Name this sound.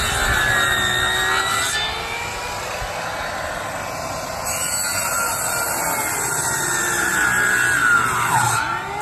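circular saw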